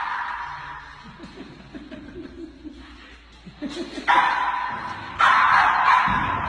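Small terrier barking at tigers behind glass, loud at first and fading away, then starting again about four seconds in and going on louder. In the lull a person chuckles quietly.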